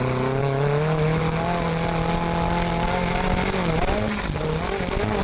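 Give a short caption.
Off-road race car's engine heard from inside the cockpit, its pitch falling and climbing with the throttle and gear changes, over the steady rattle and rumble of the car on a dirt track.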